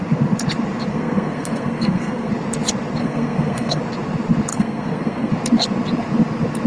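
Glossy pages of a CD photo book turned by hand: faint, irregular paper flicks and clicks, a bit over one a second.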